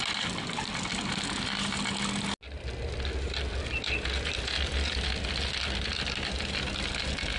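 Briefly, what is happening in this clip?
Small wheels of a diecast model coach rolling over rough concrete as it is pushed by hand: a steady gritty crackle.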